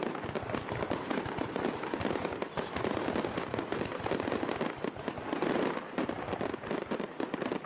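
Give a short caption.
Starmine fireworks barrage: a dense, unbroken run of launches, bangs and crackling bursts overlapping one another.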